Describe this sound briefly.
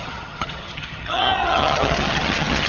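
Badminton rally in a packed arena.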